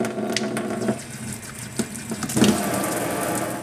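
A pull-down kitchen faucet is turned on and sprays water into a stainless steel sink. The flow starts about a quarter second in and becomes louder and hissier about two and a half seconds in.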